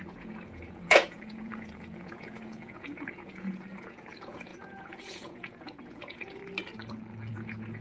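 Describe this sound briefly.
A stainless steel pot of fish and greens soup simmering, liquid bubbling.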